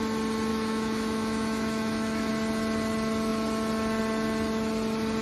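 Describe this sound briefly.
Hydraulic power unit of a scrap metal baler running under load, a steady even-pitched whine with a low hum, as the pump drives the cylinder that closes the press lid.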